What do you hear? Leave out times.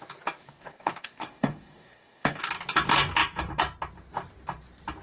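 Irregular runs of metallic clicks and clanks from a socket ratchet and spanner turning a threaded-rod bearing puller, pulling new bearings into the swingarm pivot, with steel spacers clinking on the rod, broken by short pauses.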